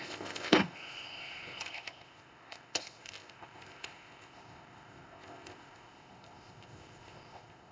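Metal tools working on a hydraulic cylinder: a loud knock just under a second in, then a few light clicks and taps spread over the next few seconds.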